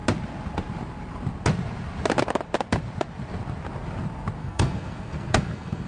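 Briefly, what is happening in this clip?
Fireworks display.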